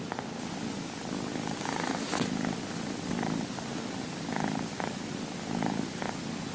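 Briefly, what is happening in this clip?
Persian kitten purring faintly and steadily, the low purr pulsing in a slow rhythm. A few sharp clicks sound over it.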